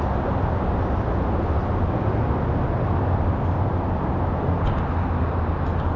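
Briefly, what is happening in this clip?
Steady low rumble of road traffic on the concrete bridge overhead, carried down to the water, with a few faint ticks.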